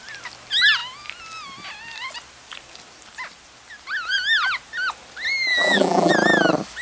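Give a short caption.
Four-day-old Chihuahua puppies squeaking and whimpering in thin, high, wavering cries.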